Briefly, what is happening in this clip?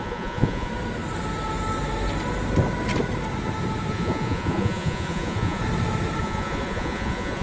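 Car horn honking in three long blasts.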